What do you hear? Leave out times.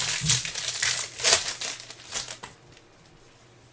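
Plastic shrink wrap being torn and crumpled off a baseball card box, and foil card packs crinkling as they are handled.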